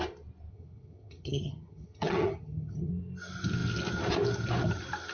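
A metal can knocking and scraping in a stainless steel sink, with one sharp knock just over two seconds in; about three and a half seconds in the kitchen tap is turned on and water runs steadily into the sink.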